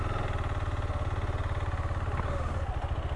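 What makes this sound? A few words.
motorcycle engine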